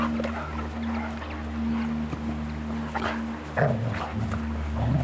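Bernese mountain dog puppies play-fighting, giving a string of short, irregular vocal noises, with the loudest a little under four seconds in.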